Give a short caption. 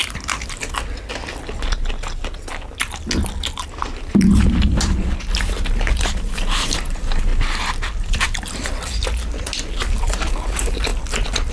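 Close-miked eating: two people chewing and biting into radish-stuffed paratha with potato-fenugreek curry, lots of small wet mouth clicks and smacks.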